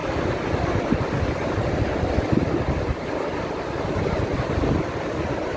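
Steady rushing noise of Takakkaw Falls, a very tall waterfall pouring down a cliff, mixed with an uneven low rumble of wind on the microphone.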